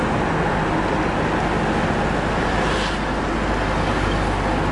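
Steady engine and road noise heard from inside a moving vehicle's cab at highway speed, with a brief hiss about three seconds in.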